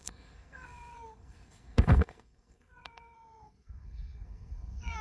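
A cat meowing three times, each call drawn out and falling slightly in pitch. A loud bump about two seconds in is the loudest sound, and a low rumble comes in near the end.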